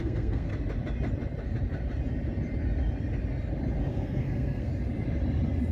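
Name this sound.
freight train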